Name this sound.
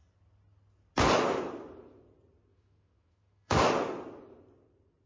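pistol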